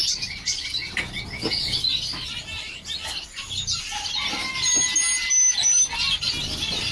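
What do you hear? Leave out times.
A group of caged finches (white-headed munias, red-winged pytilias and blue-capped waxbills) twittering continuously with thin high calls and a few short level whistles, with wing flutters and soft knocks as birds fly and land on perches.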